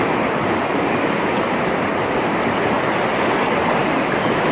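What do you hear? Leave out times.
River water rushing steadily over a shallow riffle, an even wash of flowing-water noise.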